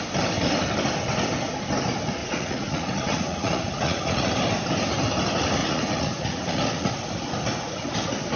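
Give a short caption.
Steady loud rushing of flowing river water.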